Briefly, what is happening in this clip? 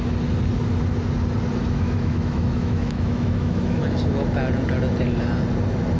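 Steady drone of engines and rushing air inside a jet airliner's cabin in flight, with a constant low hum running through it.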